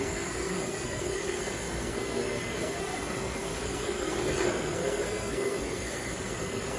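Electric carpet-scrubbing machine with a motor-driven brush head running steadily as it is pushed across carpet, an even machine hum with brush noise.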